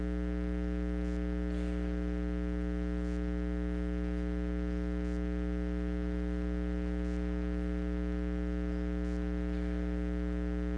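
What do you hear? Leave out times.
Steady electrical mains hum with a ladder of overtones, unchanging throughout, with a few faint ticks underneath.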